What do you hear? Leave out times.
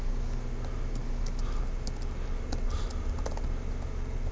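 Typing on a computer keyboard: soft, irregular key clicks over a steady low hum.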